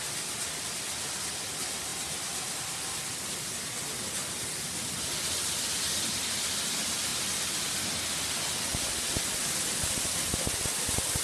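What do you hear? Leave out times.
Steady hiss of a bean color sorter running.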